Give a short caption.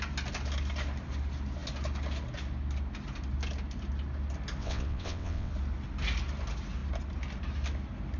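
Hands handling and routing electrical wire through a car's engine bay.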